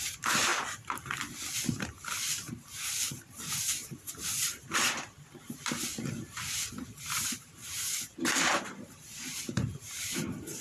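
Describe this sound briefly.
Hands crumbling and squeezing dry, lumpy sand-and-cement mix in a plastic tub.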